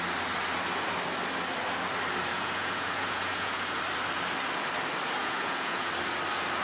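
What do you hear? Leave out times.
Komatsu D65P-12 crawler bulldozer running its diesel engine under load as it pushes dirt, with its steel tracks moving, mixed with a hydraulic excavator working close by: a loud, steady din of heavy earthmoving machinery.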